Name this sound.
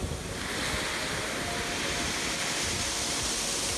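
ocean waves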